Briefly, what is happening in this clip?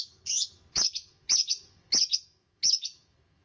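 Long-tailed shrike calling.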